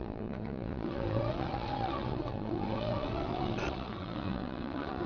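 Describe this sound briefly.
Electric motors and gear drives of 1/10-scale RC crawler trucks whining as the trucks, towing small trailers, crawl one after another over wet river rocks, the pitch wavering up and down with throttle.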